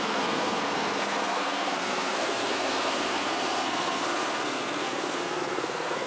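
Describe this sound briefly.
Ocean surf breaking and washing through shallow water as a steady, loud rushing noise.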